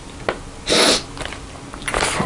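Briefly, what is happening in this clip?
A man breathing out hard through an open mouth to cool the burn of very spicy pepper snacks, with quiet mouth clicks.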